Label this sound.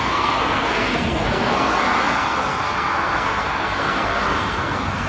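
engine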